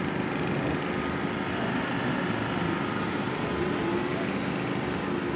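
Vauxhall Firenza 'Baby Bertha' race car's V8 engine idling steadily. A single sharp click near the end.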